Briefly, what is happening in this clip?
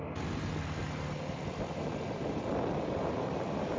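Quad bike engines running steadily while riding over sand, under heavy rushing wind noise on the microphone. The sound changes abruptly several times, the wind dropping away for stretches and leaving the engine tone clearer.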